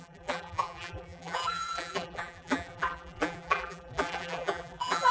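Table tennis rally: the plastic ball clicking off the paddles and the small table about two to three times a second. A voice cries out right at the end.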